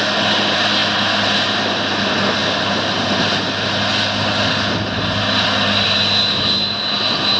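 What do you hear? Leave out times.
John Deere combine harvester running under load while cutting wheat: a steady, loud engine drone mixed with the rush and high whine of the threshing and cleaning machinery.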